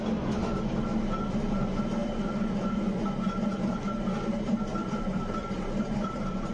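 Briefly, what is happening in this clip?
Workshop machinery running steadily, a constant low drone with a thin high whine over it. Now and then comes a short crackle of plastic bags being handled as rubber bushes are packed.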